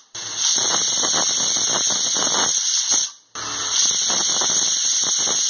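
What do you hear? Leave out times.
Stovetop pressure cooker whistling: steam blasting out under the weighted whistle valve with a shrill, hissing squeal and a sputtering rattle, in three stretches that each break off abruptly. The whistle is the sign that the cooker has reached full pressure, each one counted toward the four whistles the potatoes need.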